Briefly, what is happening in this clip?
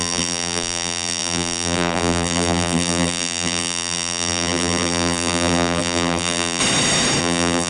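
A train moving through a station, its wheels squealing on the rails with a high-pitched ringing squeal over the clatter of wheels on rail joints.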